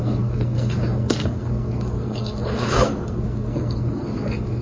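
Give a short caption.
A person chewing and biting into White Castle cheeseburger sliders, with faint mouth-chewing sounds and scattered small clicks.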